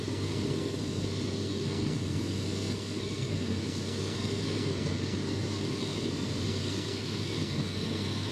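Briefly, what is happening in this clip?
New Holland T7.210 tractor running steadily under load as it pulls a Massey Ferguson 186 small square baler that is working, baling straw.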